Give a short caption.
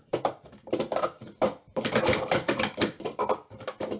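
Hard plastic sport-stacking cups clattering in quick runs of clicks and clacks as they are stacked up and down at speed.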